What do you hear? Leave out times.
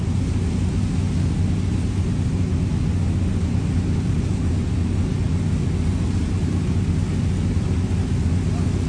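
A boat's outboard engine running steadily at low speed, a loud, even low drone.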